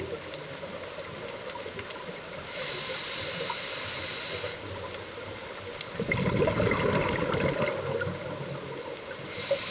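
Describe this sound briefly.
Scuba regulator breathing heard underwater: a short hissing inhale.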